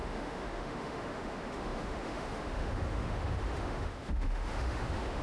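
Fast river current rushing around an inflatable boat as it heads into rapids, with wind gusting on the microphone in low rumbles, strongest about four seconds in.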